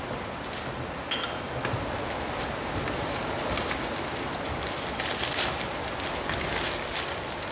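Crumpled packing paper crinkling and rustling in bursts as an item is unwrapped from a cardboard box, with a sharp click about a second in, over a steady background hiss.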